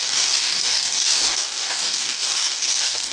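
Plastic trash compactor bag crinkling and rustling as gear is stuffed down into it, a steady run of fine crackles that starts suddenly.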